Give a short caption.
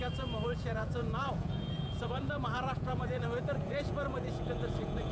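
A man speaking Marathi to the camera over a steady low rumble of street traffic.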